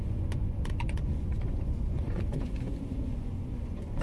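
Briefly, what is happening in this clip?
Car driving, heard inside the cabin: a steady low rumble of engine and tyres on the road, with scattered small clicks and rattles.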